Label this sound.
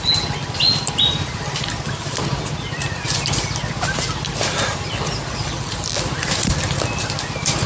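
bird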